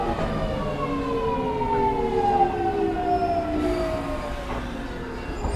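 Mitsubishi GTO-VVVF inverter and MT73 traction motors of a JR E217 series electric train, heard aboard the motor car, whining in several tones together that fall steadily in pitch as the train slows under braking. Near the end, a short high tone and a low thump.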